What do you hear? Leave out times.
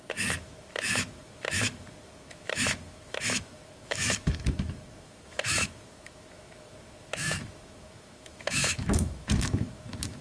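Miniature tracked model tractor clambering over a pile of tiny clay bricks.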